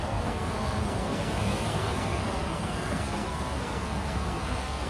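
Steady rushing noise with a constant low hum underneath, typical of a vehicle driving on a rain-wet road.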